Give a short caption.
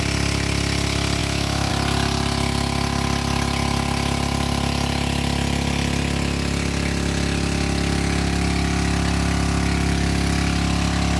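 Motorboat engine running steadily while towing a raft.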